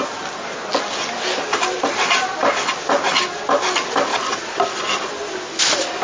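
Kitchen knife chopping boiled sundae and pig offal on a wooden cutting board: a run of sharp knocks about two a second through the middle, with a brief hiss near the end.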